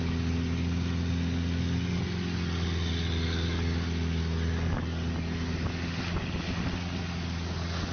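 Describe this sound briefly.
Longtail boat's engine droning steadily as the boat runs at speed, with a constant rush of water and wind.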